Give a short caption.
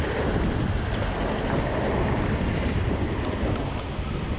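Wind rushing over the microphone of a helmet-mounted camera while cycling.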